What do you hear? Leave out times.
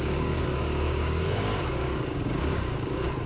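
Yamaha WR250F dirt bike's four-stroke single-cylinder engine heard from on board, ridden slowly on a rough trail with the throttle rising and falling. A few knocks and rattles from the bike come in over bumps.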